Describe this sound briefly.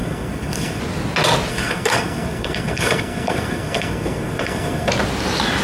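Sharp knocks and clicks of handling things on an office desk.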